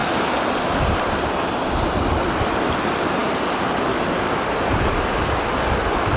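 Creek water rushing steadily over rocks in a small cascade, with some low wind rumble on the microphone.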